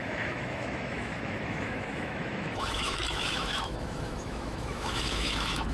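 A spinning reel being cranked in two short spells, about two and a half and four and a half seconds in, as a hooked carp is played on a bent rod, with a low wind rumble on the microphone.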